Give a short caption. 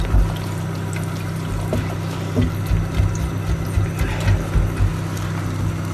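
A silicone spatula stirring melting butter and sugar in a saucepan, with soft, irregular taps and scrapes against the pan over a steady low hum.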